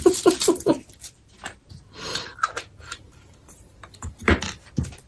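Small clicks and a brief rattle of resin diamond-painting drills and small plastic storage pots being handled, with one sharp click about four seconds in.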